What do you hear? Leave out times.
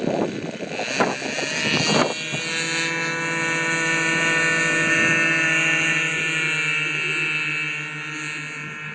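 Twin K&B .61 two-stroke glow engines of a large RC C-27 model running at full throttle for the takeoff.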